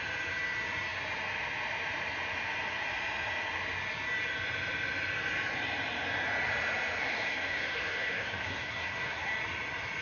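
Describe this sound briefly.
Milwaukee heat gun running steadily: a rush of blown air with a steady high whine from its fan. It is blowing hot air onto a freezer evaporator choked with frost, melting the ice buildup of a failed defrost.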